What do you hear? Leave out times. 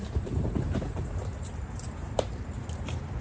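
Quick, irregular patter of a dog's paws running over grass.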